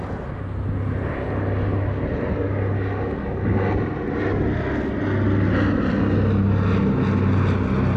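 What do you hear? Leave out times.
Propeller-driven aircraft flying past with a steady engine drone.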